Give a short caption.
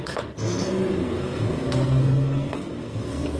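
Flat-blade screwdriver prying at the plastic casing of an 18 V lithium-ion cordless-drill battery pack.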